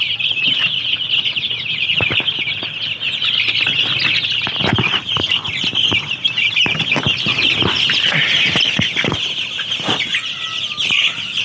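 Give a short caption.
A large flock of month-old country chicks peeping continuously in a dense, overlapping chorus, with a few sharp taps scattered through it.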